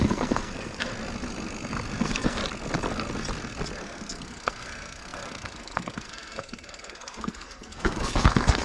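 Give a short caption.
Full-suspension 29er mountain bike riding down a rocky dirt trail: tyres rolling over dirt, loose stones and rock slabs, with the bike rattling and knocking over rock steps.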